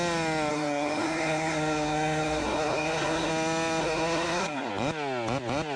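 Two-stroke chainsaw with a long bar running at full throttle as it cuts into the base of a tree trunk, its pitch dipping slightly as the chain loads in the cut. About four and a half seconds in it is revved up and down several times in quick succession.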